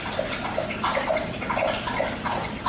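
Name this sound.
water drip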